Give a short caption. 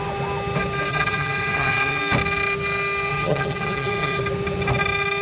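CNC router spindle with a rotary axis cutting into a turning wooden cylinder: a steady high whine from the spindle over the rough rasp of the cutter in the wood, with a few sharp ticks.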